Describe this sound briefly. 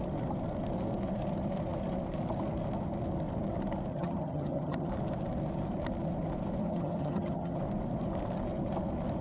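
Steady wind rumble on the microphone of a gravel bike riding along a packed gravel trail, mixed with the tyres' rolling noise and scattered small knocks and clicks from bumps in the surface.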